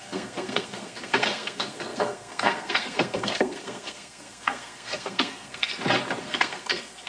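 Irregular knocks, taps and clatter, several a second, like objects being handled and knocked against in a room.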